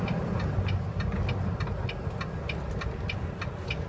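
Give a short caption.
Semi truck's diesel engine running, heard inside the cab.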